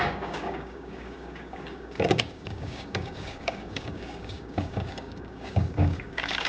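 Plastic drinking bottles handled and set down on a stone kitchen countertop: scattered knocks and clicks, the loudest about two and a half seconds in, as the lid of a CamelBak Chute bottle is gripped. A steady rushing noise starts near the end.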